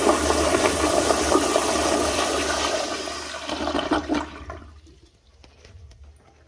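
1.6-gallon Crane Whirlton siphonic toilet flushed by a commercial flushometer valve: a loud rush of water through the bowl that dies away about three and a half to four and a half seconds in.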